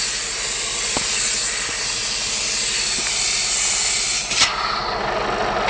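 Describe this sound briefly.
Compressed air hissing loudly from a truck's yellow brake-line coupling head as it is pushed onto the semi-trailer's connector.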